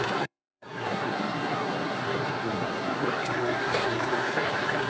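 A pot of vegetables in coconut milk simmering with a steady bubbling hiss, which drops out for a moment about half a second in. Near the end, coconut milk is poured from a glass container into the pot.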